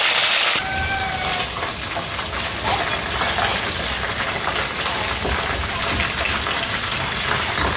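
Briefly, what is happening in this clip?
Chicken pieces frying in hot oil in a pot.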